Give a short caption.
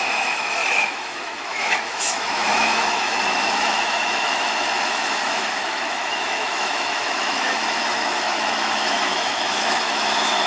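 Tatra 815 8x8 truck's diesel engine running steadily as the truck crawls over sand heaps.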